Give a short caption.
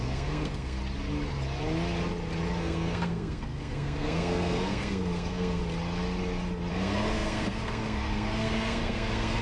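Off-road 4x4 engine heard from inside the cab while driving a muddy trail, revving up and down with the throttle.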